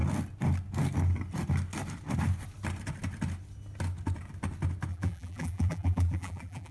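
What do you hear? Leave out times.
Woofer cone pushed by hand, its burnt voice coil scraping in the magnet gap in short, irregular scratchy rubs with low thumps from the moving cone.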